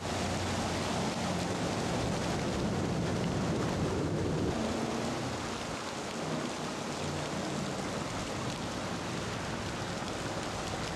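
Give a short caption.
Heavy rain pouring down steadily, with vehicles splashing through flooded street water. A low rumble swells a few times.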